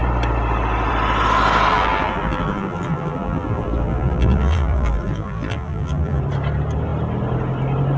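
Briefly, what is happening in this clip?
Vehicle engine pulling away and accelerating.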